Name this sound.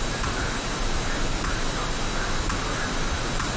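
clicks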